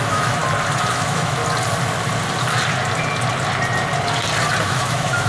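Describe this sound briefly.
Tofu and minced-meat sauce sizzling in a nonstick frying pan as tofu cubes are slid in from a cutting board and stirred with a spatula.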